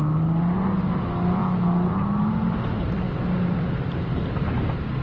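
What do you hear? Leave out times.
4x4 engine pulling steadily over sand.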